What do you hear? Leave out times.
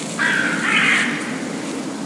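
A crow cawing.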